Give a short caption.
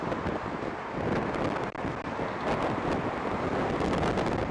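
Loud, steady rushing noise of wind buffeting the microphone, mixed with freeway traffic.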